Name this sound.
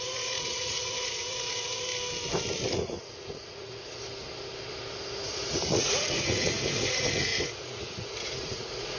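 air grinder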